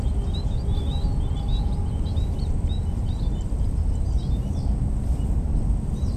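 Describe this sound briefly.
Small birds chirping many times over a low rumble, with a thin high insect drone.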